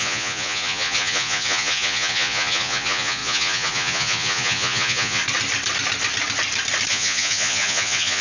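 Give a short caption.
16 hp diesel engine running steadily under load, driving a fodder cutter through a belt and line shaft, with the cutter's blades chopping green fodder in a fast, even rhythm.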